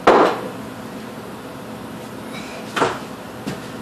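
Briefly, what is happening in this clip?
Kitchen cupboard knocks while rummaging for a bottle.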